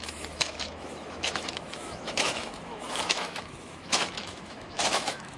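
Footsteps on a beach of smooth, rounded black pebbles: about six steps, a little under one a second, each a sharp clatter and crunch of stones shifting underfoot.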